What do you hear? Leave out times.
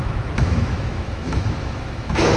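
A basketball being dribbled on a court, bounce after bounce, in runs with short breaks between them.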